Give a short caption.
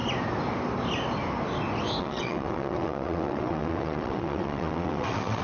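Birds chirping faintly in a short run of quick chirps over steady background noise.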